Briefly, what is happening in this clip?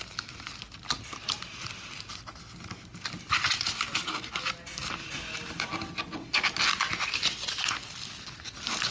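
Rustling and clicking from handling an opened plastic DVD case, its paper insert card and the disc on its hub, in irregular clicks and rustles.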